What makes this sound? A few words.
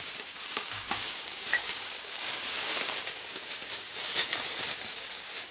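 plastic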